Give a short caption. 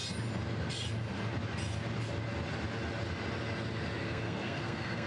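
Double-stack intermodal well cars rolling past with a steady rumble of wheels on rail and some clickety-clack.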